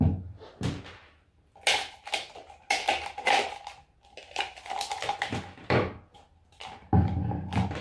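White plastic PP pipe elbows being handled and set down on a wooden tabletop, with the flat cable dragged through them: an irregular run of knocks, taps and scrapes of hard plastic, and a faint steady tone through the middle part.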